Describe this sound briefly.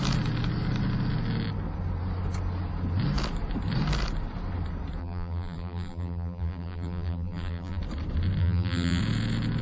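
Plymouth Volaré driving on the road: its engine note rises and falls several times as the car speeds up and shifts, over steady road noise, with a few short knocks along the way.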